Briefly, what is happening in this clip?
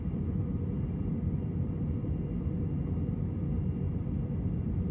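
Airbus A320-214's CFM56-5B engines spooling up to takeoff thrust, heard from the cabin over the wing, with a rumble from the wheels on the runway.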